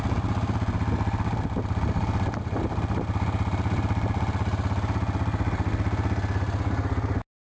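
Single-cylinder ATV engines running as a quad climbs over sandy humps, a steady low chug with a fast, even pulse. The sound cuts off abruptly near the end.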